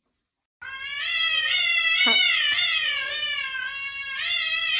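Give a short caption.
A cat yowling at another cat in a standoff.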